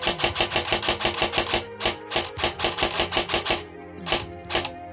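Evolution Airsoft AEG dry-firing: its gearbox cycles in a rapid string of shots, about eight a second, pauses briefly, runs again, then fires a few single shots near the end.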